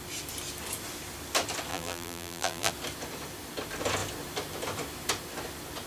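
Light, irregular plastic clicks and taps as a six-wheeled model locomotive is handled and fiddled onto the track, its wheels knocking against the rails while it is being re-railed.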